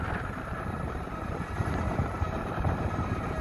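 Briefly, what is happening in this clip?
Electric mountainboard's motors whining steadily under way, over the rumble of its off-road wheels rolling on the ground.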